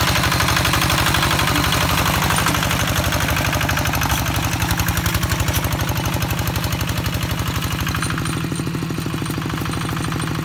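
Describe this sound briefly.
Kubota diesel engine of a hand tractor ploughing a wet rice paddy, running steadily with a rapid knocking beat.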